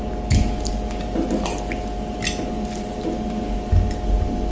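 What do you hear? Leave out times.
A hand handling raw steak on a plate.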